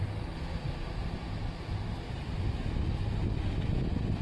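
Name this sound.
wind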